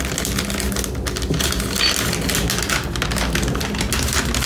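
Plastic MRE ration-heater bag crinkling and crackling as it is folded and handled, in quick irregular clicks with a louder crackle about two seconds in.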